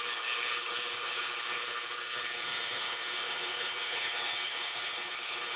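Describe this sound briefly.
A DRSSTC (dual-resonant solid-state Tesla coil) running, with a steady buzz and an arc to an overhead ground terminal crackling and popping.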